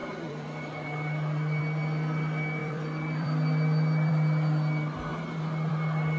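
Royal commercial upright vacuum cleaner running as it is pushed back and forth over carpet: a steady motor hum with a high, screaming whine over it, the loudness swelling and dipping a little with the strokes.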